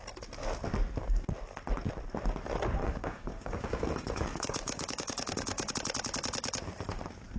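Paintball markers firing: scattered single pops for the first few seconds, then a rapid, even string of shots lasting about two seconds from just past the middle.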